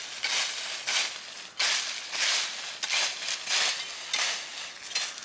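Small short-handled camp shovel scraping and sweeping through dry fallen leaves and soil in repeated strokes, roughly one every two-thirds of a second, with the crackle of dry leaves.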